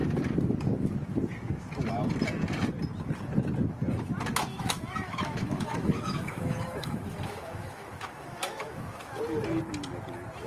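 Indistinct, muffled voices talking, with a few sharp clicks about halfway through.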